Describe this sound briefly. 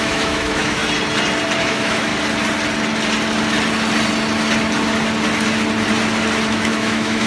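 Fully automatic horizontal hydraulic baler for waste paper and cartons running: a steady mechanical drone with hiss.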